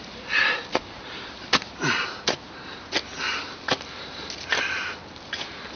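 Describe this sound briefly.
A long-handled garden tool scraping and digging through loose soil to cut a trench.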